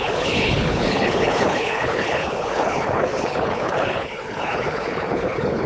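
Freightliner container train's wagons passing close by on the through line, their wheels rumbling and clattering on the rails, with brief high-pitched wheel squeals now and then.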